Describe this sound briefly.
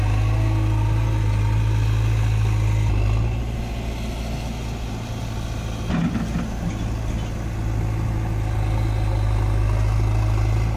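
Sonalika DI 47 RX tractor's three-cylinder diesel engine running steadily at idle, its level stepping down and up a few times, with a couple of brief knocks.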